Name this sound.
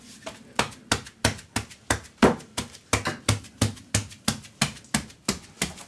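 hoe on mortar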